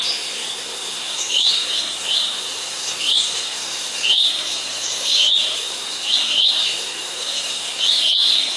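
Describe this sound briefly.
Birds singing over a faint background hiss.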